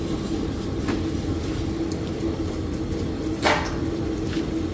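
Steady low mechanical hum, like a motor running, with a light knock about a second in and a short scrape or clatter about three and a half seconds in as things are handled at the van's open side door.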